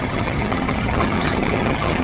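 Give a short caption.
Electric mountain bike rolling down a dirt trail: steady tyre and wind noise.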